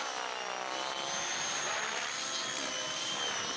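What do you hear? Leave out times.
Electric-converted Thunder Tiger Raptor 90 SE model helicopter in flight: a steady high-pitched whine from its electric drive over the rush of the rotor blades. The whine wavers slightly in pitch, and the rushing sound sweeps up and down in tone again and again as the helicopter moves about.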